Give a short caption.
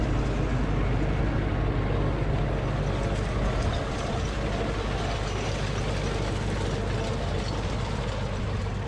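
Large farm tractor's diesel engine running steadily, with a dense rushing machinery noise over a constant low hum.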